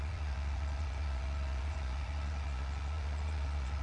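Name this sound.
grader engine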